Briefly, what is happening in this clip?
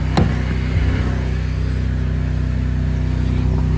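Ford Maverick driver's door latch being pulled open.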